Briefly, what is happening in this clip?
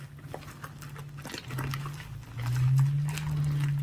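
Vaseline foam slime squeezed and kneaded by hand, giving many small crackling, squelching clicks.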